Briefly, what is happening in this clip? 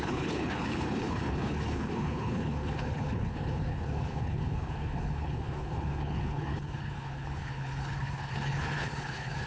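Massey Ferguson 4299 tractor's diesel engine running steadily under load as it pulls a 56-disc offset disc harrow through the soil, fading gradually as the tractor moves away.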